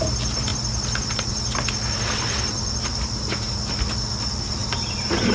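Insects trilling in a steady high-pitched chorus, with a few faint clicks and knocks from things being handled.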